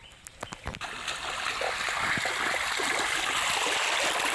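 A couple of sharp clicks about half a second in, then water swishing and splashing, growing louder, as a bamboo-framed push net is shoved through shallow, muddy paddy-field water.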